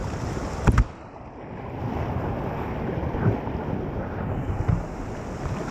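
River water rushing and splashing around inner tubes, with wind buffeting the microphone. A sharp knock comes about a second in, and the sound goes briefly duller and quieter after it before the rushing returns.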